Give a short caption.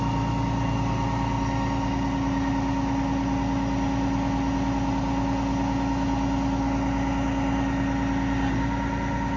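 Heavy truck's 12.5-litre Cat diesel running steadily at idle with a steady whine over its rumble.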